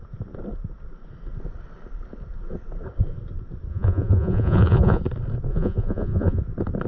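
Wind on the microphone and water moving around a stand-up paddleboard: a low rumble that swells about halfway through, with scattered small knocks and clicks in the second half.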